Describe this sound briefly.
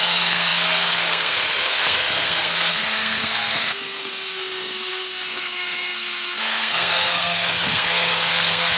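Angle grinder with a wire cup brush scouring rust off a steel kukri blade: a steady motor hum under a harsh scratching hiss of the wires on the rusted metal.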